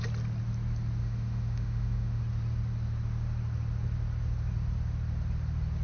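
Steady low machine hum that holds one pitch throughout, with a few faint ticks in the first moment.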